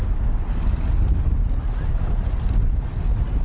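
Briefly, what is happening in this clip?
Wind buffeting the microphone outdoors by the water: a loud, steady low rumble with a hiss above it.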